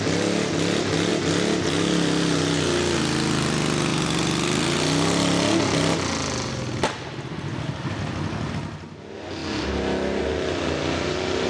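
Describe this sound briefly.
Stock V-twin pulling tractor engine running hard under load.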